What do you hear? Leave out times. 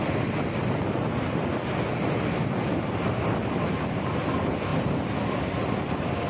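Steady rush of wind over the microphone and rain-soaked road noise from a tour bus driving through heavy rain.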